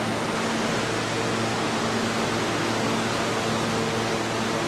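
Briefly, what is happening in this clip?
Kawasaki R160B subway train standing with its doors open, its air-conditioning and auxiliary equipment running: a steady hiss with a low, even hum.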